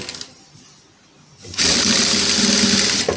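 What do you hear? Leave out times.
Electric sewing machine stitching in short runs.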